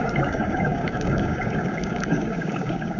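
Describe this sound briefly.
Scuba breathing heard underwater: a steady gurgle of exhaled bubbles.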